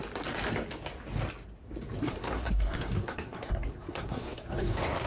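Plastic snack packet crinkling and crackling as it is pulled open, in quick runs of sharp crackles with a short lull about one and a half seconds in.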